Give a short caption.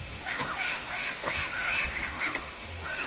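Birds calling in the background.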